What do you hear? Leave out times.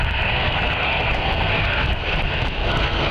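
Boeing 737-800's CFM56 jet engines on final approach for landing.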